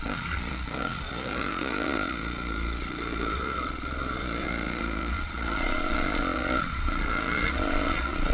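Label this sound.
dirt bike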